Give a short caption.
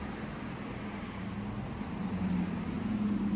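Street traffic noise, steady.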